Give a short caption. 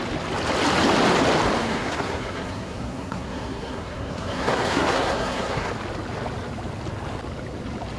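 Ocean surf breaking and washing up a beach.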